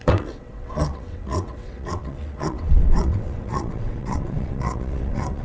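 Dressmaking scissors cutting through fabric in a steady run of snips, about two a second, each closing of the blades a short sharp click. A dull low thump sounds about two and a half seconds in.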